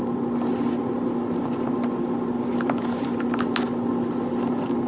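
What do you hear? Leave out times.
Metal zippers on a Coach Noa Pop-Up Messenger leather bag being worked by hand: short zipping rasps and scattered light clicks of the metal hardware, over a steady low hum.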